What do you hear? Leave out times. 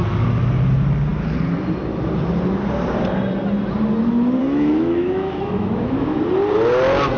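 Supercar engines in slow convoy traffic.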